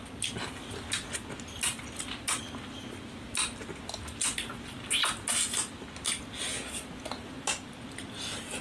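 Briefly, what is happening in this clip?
Close-up eating sounds of two people eating fish curry and rice by hand: wet mouth smacks, lip clicks and chewing, in irregular sharp clicks.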